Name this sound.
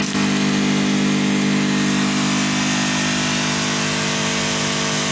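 machine hum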